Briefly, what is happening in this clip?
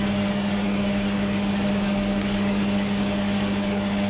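Steady electrical mains hum from the recording chain, with a thin high-pitched whine over it, unchanging throughout.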